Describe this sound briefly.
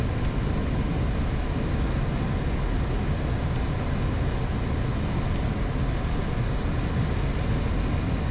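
Steady rush of airflow and engine noise inside a Boeing 737-8 MAX cockpit on short final approach, below minimums. It is an even, deep rush that holds level throughout, with no touchdown thump.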